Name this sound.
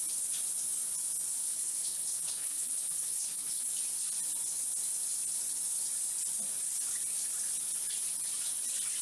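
faucet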